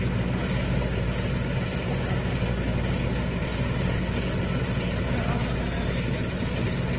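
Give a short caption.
Engine of a 1991 Sampo-Rosenlew 130 combine harvester running steadily, an even low drone that holds constant throughout, as the driverless combine moves slowly over the grass.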